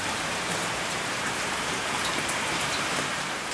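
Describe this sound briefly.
Steady rain falling, with scattered ticks of single drops.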